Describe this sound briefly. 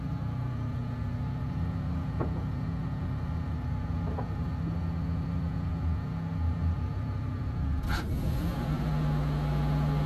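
Wood-Mizer LX150 portable band sawmill's engine running steadily.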